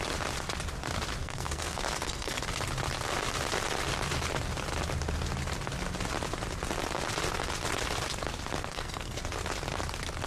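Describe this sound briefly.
Rain falling on the nylon rain fly of a Hyke & Byke Zion 2P backpacking tent, heard from inside the sealed tent.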